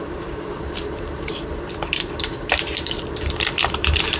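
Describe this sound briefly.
Plastic food packets crinkling and rustling as toppings are shaken into a steel pot of ramen, with scattered small clicks and taps.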